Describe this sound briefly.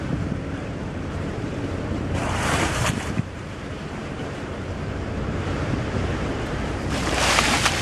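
Sea rushing along a boat's hull, with wind buffeting the microphone and a steady low engine hum.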